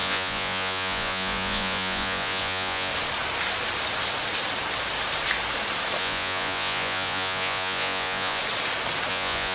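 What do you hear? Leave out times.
Steady rain falling on a wet surface.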